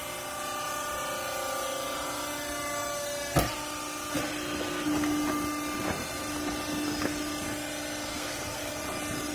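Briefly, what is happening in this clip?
Vertical hydraulic clothing baler's pump and electric motor running with a steady hum.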